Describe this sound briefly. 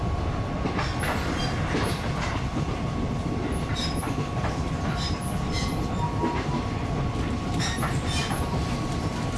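Interior of a moving Taiwan Railway EMU500 electric multiple unit at speed: steady running noise of the wheels on the rails, with frequent irregular sharp clicks and a constant high tone.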